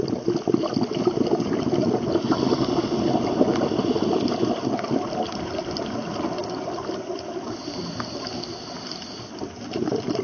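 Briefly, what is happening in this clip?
Scuba diver breathing through a regulator underwater.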